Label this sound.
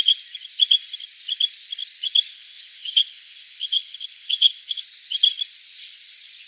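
quail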